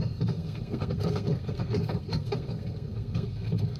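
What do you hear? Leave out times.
Small trackless road train rolling along paving: a steady low running rumble with frequent clicks and rattles from the carriage.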